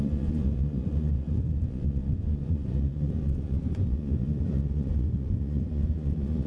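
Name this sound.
jet engine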